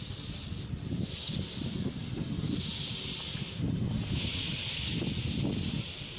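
Narrow-gauge steam locomotive of La Trochita (Viejo Expreso Patagónico) moving slowly, its steam exhaust hissing in a series of about five chuffs, the later ones longer, over a low rumble.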